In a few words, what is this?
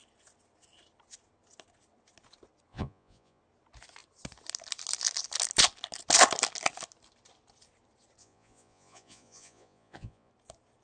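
card pack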